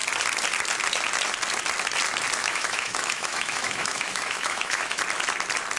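Studio audience applauding steadily: a dense patter of many hands clapping, welcoming a panel.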